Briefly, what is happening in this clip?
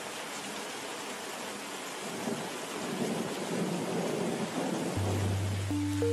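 Steady rain with rolls of thunder.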